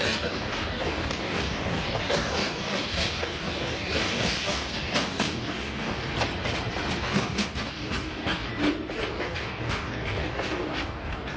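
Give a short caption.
Freight train rolling past at close range: the steel wheels of the freight cars clack over the rail joints in a steady rumble.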